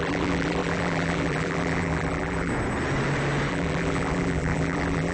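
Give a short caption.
Onboard sound of a small electric RC biplane in flight: the motor and propeller hum close up, the pitch stepping up and down several times with the throttle, over a steady rush of air and a faint steady high whine.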